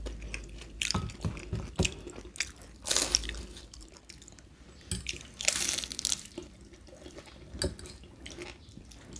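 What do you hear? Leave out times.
Close-up eating sounds: crisp bites and chewing of fried chicken spring rolls (lumpiang shanghai).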